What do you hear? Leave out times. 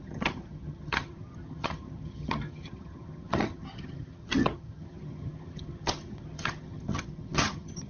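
Spinal joints cracking under chiropractic adjustments of the back and neck: about twenty sharp pops, some single and some in quick runs, over a low steady hum.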